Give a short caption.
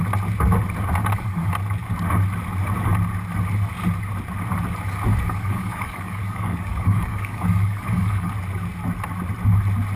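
Water rushing and splashing along the hull of a Lightning-class sailing dinghy heeled over and sailing upwind, with wind buffeting the microphone and irregular knocks as waves slap the hull.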